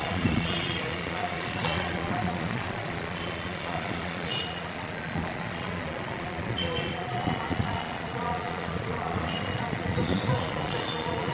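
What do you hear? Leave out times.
Steady outdoor background noise, with short snatches of people's voices here and there.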